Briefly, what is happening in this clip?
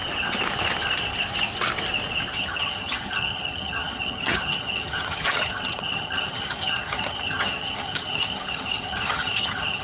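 Night insects chirping in a steady, pulsing chorus. Scattered knocks and rustles of walking and handling gear come over it.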